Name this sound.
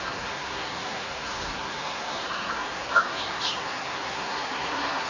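wind in trees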